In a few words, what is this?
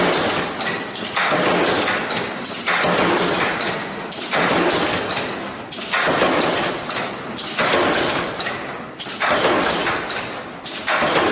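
packaging machine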